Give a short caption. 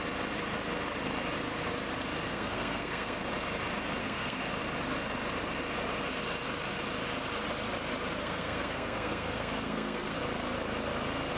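Air-ambulance helicopter running at power and lifting off.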